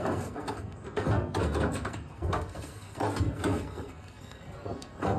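Sheet-metal dryer cabinet parts being handled: a run of irregular clanks and knocks from the front bulkhead and drum.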